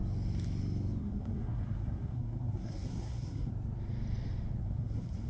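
A man's breathing close to the microphone: about four loud breaths through the nose, over a steady low hum.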